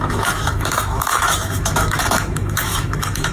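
A crab's top shell being pried off by hand: a run of sharp, irregular cracks and crunches of breaking shell, in several clusters.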